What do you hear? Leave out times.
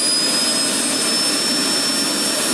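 Frank Turbine model jet turbine running on a test stand.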